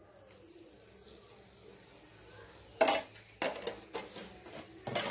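Metal utensils clinking against cookware: a sharp clink about two and a half seconds in, another shortly after, and a longer clatter near the end.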